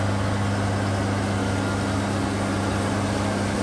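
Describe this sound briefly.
Tractor diesel engine and a Kuhn FBP 3135 round baler-wrapper running together, a steady mechanical drone.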